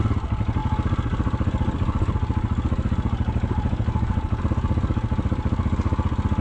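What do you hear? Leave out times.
Kawasaki KLE 500 parallel-twin dual-sport motorcycle engine running under way on a dirt track.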